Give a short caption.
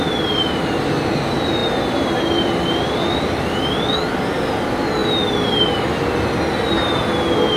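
Electric rail transfer cart running on its track: a steady drive hum, with a high warning siren sweeping down and up in pitch over and over.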